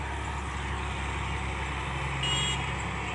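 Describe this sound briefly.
Malkit 997 combine harvester running steadily as it cuts standing wheat, with its engine and machinery making a constant drone.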